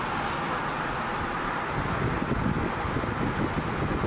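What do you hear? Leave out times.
Steady rumble of road and engine noise from a moving car.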